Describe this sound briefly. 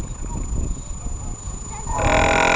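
Radio-controlled model boat's onboard electric motor whining in long bursts.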